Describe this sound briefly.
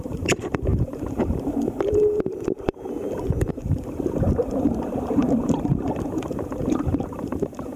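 Muffled sloshing and gurgling of water around a camera held underwater, with a few faint clicks.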